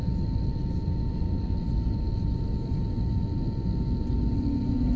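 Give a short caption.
Airbus A321 jet engines heard from inside the cabin while taxiing.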